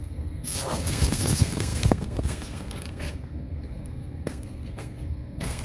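Handling noise while a magnetic shower curtain weight is fitted: rustling for a second or two, then a few short sharp clicks, over a steady low hum.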